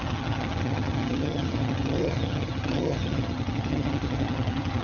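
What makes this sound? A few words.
motorcycle exhaust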